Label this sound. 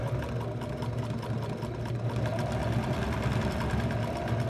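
sewing machine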